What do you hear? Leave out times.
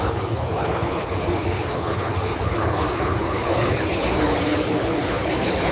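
A field of 410 winged sprint cars racing on a dirt oval, their methanol-fuelled 410 cubic-inch V8s running at high revs in a continuous drone that swells and fades as the pack circles the track.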